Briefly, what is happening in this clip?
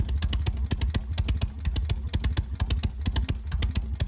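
Harley-Davidson Shovelhead V-twin engine and exhaust running steadily at a constant speed, an even, unbroken stream of firing pulses.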